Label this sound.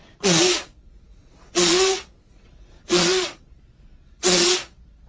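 breathing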